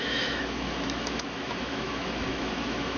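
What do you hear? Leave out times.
Steady fan-like background hum of room noise, with a few faint light clicks.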